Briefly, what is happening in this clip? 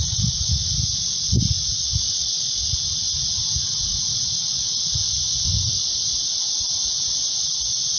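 Steady high-pitched hiss of an insect chorus in summer trees.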